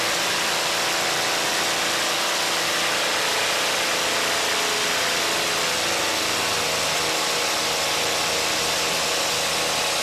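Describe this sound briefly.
Light single-engine propeller plane's engine throttling up to full power for takeoff.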